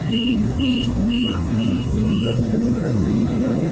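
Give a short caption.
Muni Metro Siemens S200 light-rail train pulling into an underground station.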